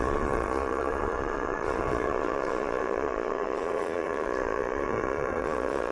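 Radio-controlled model construction machines running, their small electric motors and gearing giving a steady whine over a low, uneven rumble.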